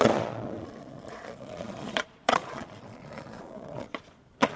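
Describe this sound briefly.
Skateboard wheels rolling hard over rough concrete.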